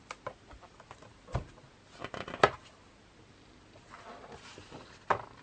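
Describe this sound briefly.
A large hardcover photobook being handled: scattered taps, clicks and paper rustles as the cover and thick pages are turned.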